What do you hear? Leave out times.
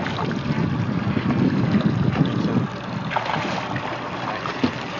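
Seawater splashing and sloshing at the side of a small boat as a hooked California yellowtail thrashes at the surface.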